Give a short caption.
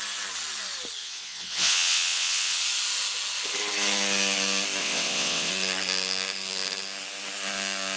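Corded jigsaw cutting a circle out of thin galvanized sheet metal, its motor running with a steady whine and rasp.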